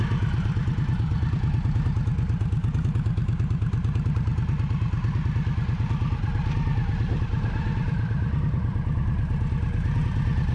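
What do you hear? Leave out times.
Liquid-cooled 1133 cc V-twin of a 2019 Indian Scout Bobber idling steadily, with an even, pulsing low rumble.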